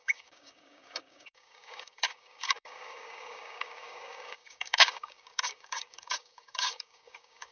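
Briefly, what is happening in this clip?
Scattered sharp clicks and metallic clinks of screws and tools being handled as screws are taken out of an old sewing machine's cast-aluminium case.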